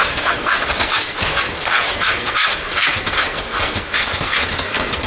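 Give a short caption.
Chamois galloping in a rutting chase.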